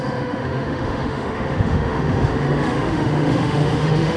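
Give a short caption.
Street background.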